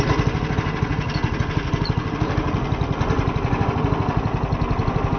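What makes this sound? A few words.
boat engine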